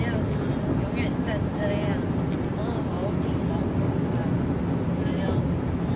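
Steady road and engine noise inside a car's cabin at highway speed, with a few brief, faint voice sounds over it in the first half and again near the end.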